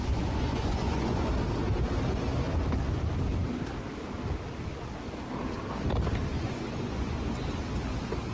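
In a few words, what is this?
car tailgate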